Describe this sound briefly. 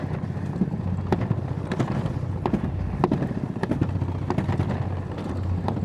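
Alpine slide sled running down its concrete track: a steady rumble with frequent sharp clicks and knocks throughout the ride.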